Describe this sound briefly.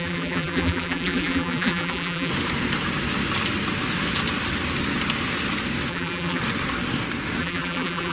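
N-scale model train of autorack cars running past on Kato track: a steady whir and rumble of the locomotive motors and the wheels rolling on the rails.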